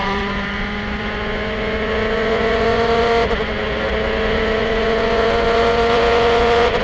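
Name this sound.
race car engine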